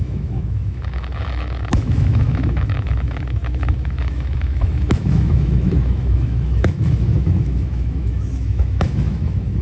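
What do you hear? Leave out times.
Aerial firework shells bursting overhead.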